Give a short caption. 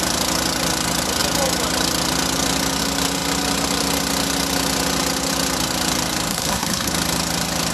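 Engine of a small water-well drilling rig running steadily at a constant speed, with an even low hum.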